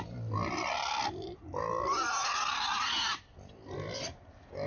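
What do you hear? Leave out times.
A group of hungry piglets squealing and grunting loudly for feed.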